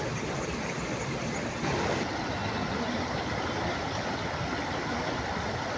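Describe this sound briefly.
Fast, shallow river rushing over rocks.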